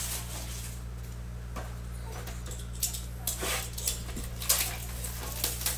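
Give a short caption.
Hands handling a cardboard trading-card box: scattered scrapes and taps of cardboard on the table, several times, over a steady low hum.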